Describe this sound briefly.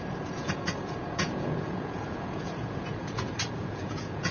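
Handling noise as a heavy, damp blanket is lifted and spread over a clothes drying rack: scattered light clicks and taps over quiet room tone.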